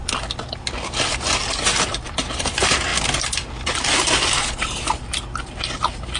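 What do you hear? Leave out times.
Close-miked chewing of a soft Subway white chocolate macadamia cookie.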